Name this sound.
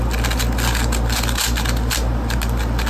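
Rubik's cube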